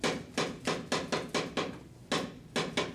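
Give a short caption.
A Balinese dalang's wooden knocker rapping fast, rhythmic strikes on the wooden puppet chest to drive a shadow-puppet battle.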